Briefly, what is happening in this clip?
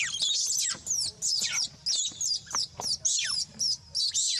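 Baby macaque giving distress screams.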